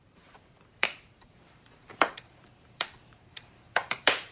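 A series of about nine short, sharp clicks at irregular spacing, starting about a second in, with a quick pair a little past the middle and a cluster near the end.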